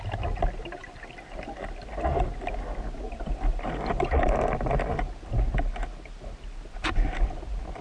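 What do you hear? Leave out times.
Muffled underwater sound through a camera housing on a speargun: water moving past, with many sharp clicks and knocks.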